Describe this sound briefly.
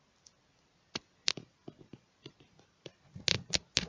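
Beyblade Burst top (Kreis Satan 2 Glaive Loop) spinning in a plastic stadium, giving faint scattered clicks and taps.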